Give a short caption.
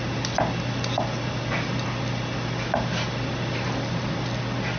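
Knife cutting food on a cutting board: sharp, irregular taps.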